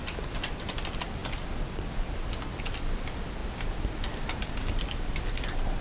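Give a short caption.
Typing on a computer keyboard: a run of light key clicks at an irregular pace.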